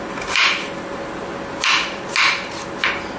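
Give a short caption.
Kitchen knife chopping peeled chayote into cubes on a plastic cutting board.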